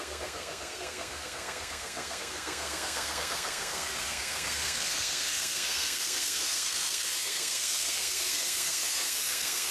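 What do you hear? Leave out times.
Steam locomotive hissing steam.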